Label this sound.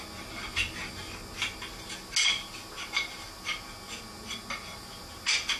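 drum kit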